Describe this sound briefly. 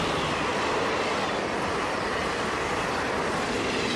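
Amtrak Acela Express electric trainset passing at speed: a loud rush of wheels on rail.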